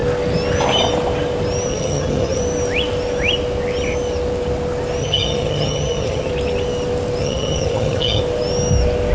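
A bird repeating a short, high, arched whistled note about every three-quarters of a second, with a few quick falling chirps from other birds over a steady low hum. Two low thuds come near the end.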